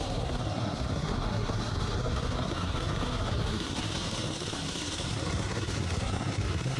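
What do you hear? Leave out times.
Small boat engine running steadily, a constant drone with a low rumble.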